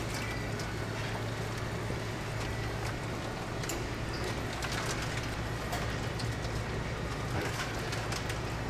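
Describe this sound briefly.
Restaurant kitchen sounds.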